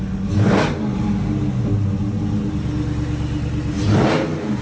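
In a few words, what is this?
car engine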